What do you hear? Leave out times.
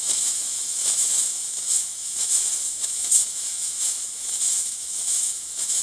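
CryoPen cryosurgery pen releasing a fine jet of nitrous oxide onto a plantar wart to freeze it: a steady high hiss.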